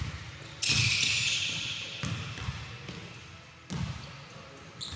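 Basketball thudding on a hardwood gym court, several separate bounces that echo in the large hall, with a bright, high sound that starts sharply about half a second in and fades, and another near the end.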